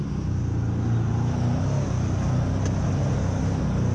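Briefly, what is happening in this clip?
Side-by-side UTV engine heard from on board, revving up and down as it drives a rough dirt trail.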